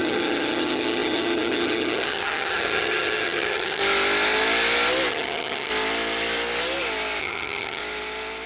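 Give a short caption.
Drag racing car engine revving.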